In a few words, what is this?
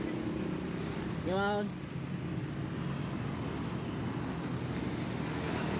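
road traffic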